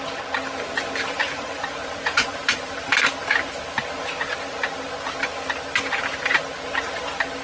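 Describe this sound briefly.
Light, irregular clicks and taps of plastic bottle-top wheels, wooden skewer axles and card being handled and fitted together by hand, over a faint steady hum.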